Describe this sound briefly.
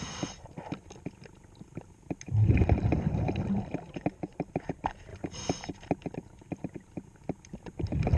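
Diver breathing underwater through a regulator: a short hiss on each inhale.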